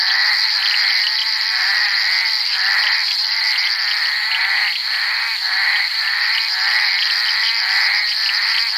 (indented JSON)
{
  "title": "crapaux buffle",
  "description": "enregistré sur le tournage Bal poussière dhenri duparc en février 1988",
  "latitude": "5.29",
  "longitude": "-3.29",
  "timezone": "Europe/Berlin"
}